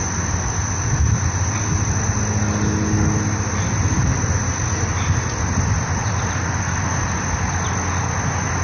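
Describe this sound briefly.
Honey bees buzzing around an opened hive, over a steady high chirring of insects.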